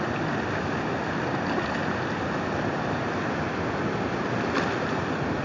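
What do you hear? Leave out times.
Fast mountain river running through rapids over boulders: a steady rush of white water.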